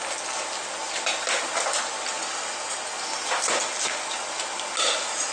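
Kitchen knife cutting the leg off a roast chicken on a wooden board: a few scattered sharp clicks and knocks of the blade against the board and through the joint, the loudest two near the end.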